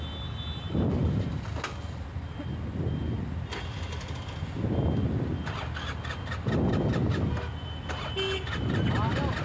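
A scooter's small petrol engine being started and revved, swelling in surges about every two seconds. The throttle is held open to keep an engine that keeps stalling running.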